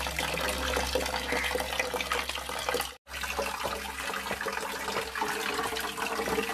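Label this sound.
running water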